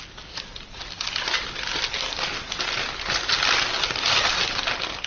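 Plastic packaging crinkling and rustling as a new replacement laptop keyboard is handled and unwrapped. It is a dense, crackly rustle that starts about a second in and keeps going.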